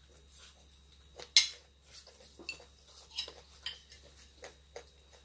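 Cutlery clinking against plates during a meal, about seven light, sharp clicks, the loudest about one and a half seconds in, over a low steady hum. The sound cuts off abruptly just before the end.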